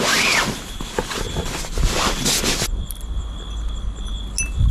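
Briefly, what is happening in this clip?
A WAQ self-inflating camping mattress being unrolled and handled: its nylon fabric rustles and crinkles, with scattered clicks.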